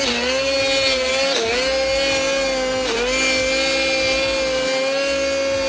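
Snowmobile engine running hard at high revs while climbing a steep slope in deep powder. The pitch holds steady apart from three brief dips, about half a second, a second and a half, and three seconds in.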